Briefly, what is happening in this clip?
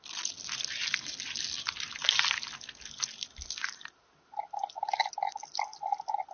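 Close-miked wet crackling and squishing of thick foundation cream being stirred and worked into a cushion compact's sponge.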